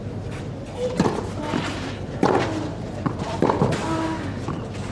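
A few sharp knocks of a tennis ball on a clay court, the last two close together, over a faint crowd murmur.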